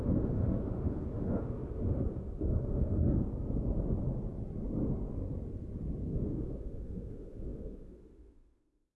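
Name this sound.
thunder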